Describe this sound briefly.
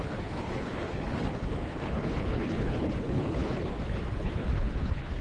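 Rough sea surf breaking and washing over the rocks of a jetty, swelling and easing with each wave, with wind buffeting the microphone.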